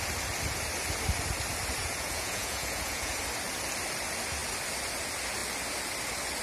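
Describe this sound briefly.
Steady rush of a small forest waterfall, about six metres high, splashing down rock steps into a river.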